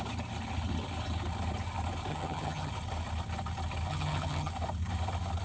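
Campervan water pump running with a steady low hum, pressurising the toilet's water supply line for a leak test.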